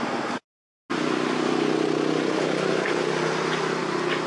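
Engine hum of a motor vehicle that swells and then fades, over steady outdoor background noise with a few faint high chirps. The sound cuts out briefly about half a second in.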